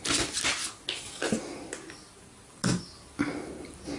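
A deck of tarot cards being shuffled by hand: a series of short, sharp card slaps that come quickly at first, thin out after about a second, and end with a single loudest slap near three seconds in.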